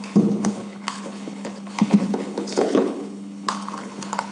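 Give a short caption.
Handling noise from a plastic video intercom monitor and its wiring: scattered clicks, scrapes and a few sharper knocks as the wires are pushed into its terminals and the unit is lifted and set down on the table.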